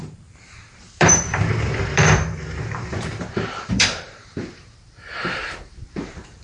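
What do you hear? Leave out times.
Scattered knocks and clicks with some rustling, as of a door and footsteps while someone moves through small rooms.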